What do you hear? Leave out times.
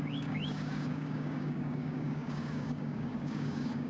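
Stock-car engine drone running steadily.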